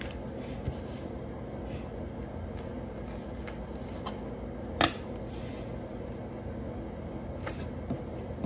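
Steady low background hum with a few scattered sharp clicks and taps; the loudest comes a little past halfway, then a few softer ones near the end.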